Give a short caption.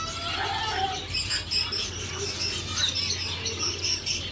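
A flock of caged zebra finches chirping constantly with many short calls while wings flutter as birds fly about the cage.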